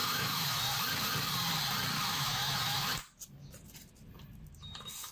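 Power drill spinning a Yamaha Sniper 150 engine valve while emery cloth is pressed against its head to scour off carbon: a steady whirring and scraping that stops abruptly a little over two and a half seconds in.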